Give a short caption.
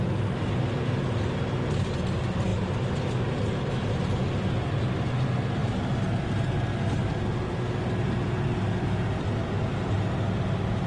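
LS compact tractor's diesel engine running steadily under load, driving a Sicma PTO rototiller through the soil.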